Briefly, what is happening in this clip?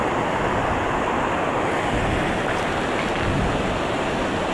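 Steady rush of a fast mountain river running through white-water rapids.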